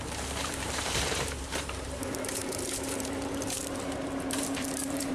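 Hydraulic excavator running while its grapple works the stump of a felled Monterey cypress, with wood cracking and splintering over the machine's steady drone. The drone shifts to a higher steady pitch about two seconds in.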